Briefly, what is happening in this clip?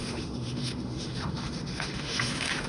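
Paper pages of a spiral-bound planner being turned and smoothed by hand: a few short, crisp paper rustles.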